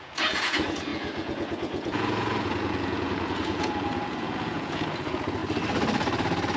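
A red farm motorbike's engine starts suddenly about half a second in, then runs with a steady pulsing note as the bike is ridden off.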